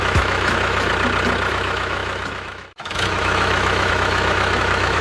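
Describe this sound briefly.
Tractor engine running steadily.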